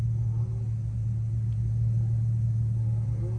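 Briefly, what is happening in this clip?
Car engine idling, a steady low hum, with faint muffled voices underneath.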